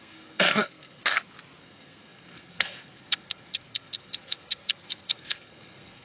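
A man coughs twice. This is followed by a quick, even series of about a dozen light wet taps, roughly five a second, as a finger taps the water in an eel's burrow in paddy mud to lure the eel out.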